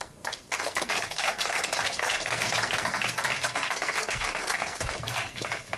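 A congregation applauding: many hands clapping together, starting about half a second in and dying away near the end.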